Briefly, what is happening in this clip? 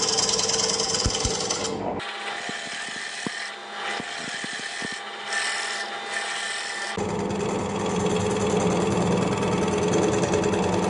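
Wood lathe spinning a plum-wood bowl blank while a hand-held turning tool cuts it: a hiss of wood being shaved over the motor's steady hum.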